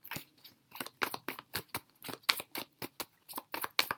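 A deck of tarot cards being shuffled by hand off camera: a quick, uneven run of short crisp snaps, several a second.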